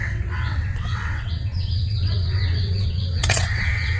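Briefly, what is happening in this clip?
Crows cawing repeatedly, with a few sharp taps of a knife and rolling pin on a stone board.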